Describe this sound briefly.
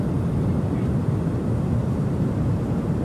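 Steady low cabin noise of a Boeing 777-200ER airliner in flight: the even rush of engines and airflow heard inside the passenger cabin.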